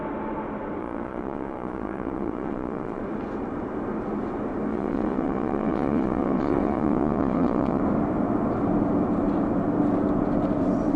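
Jet aircraft engines running: a steady rushing noise with a low hum that grows louder over the second half.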